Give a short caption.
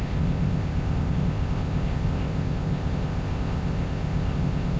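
A 1-ton truck's engine idling steadily, a low even hum heard from inside the cab while the truck waits in traffic.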